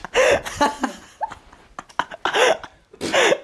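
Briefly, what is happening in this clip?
A young man gagging and retching in several short, loud heaves, close to throwing up.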